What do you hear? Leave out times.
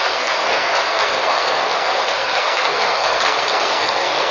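Model railway passenger train rolling along the track: a steady rolling noise of wheels on rails, with faint scattered clicks.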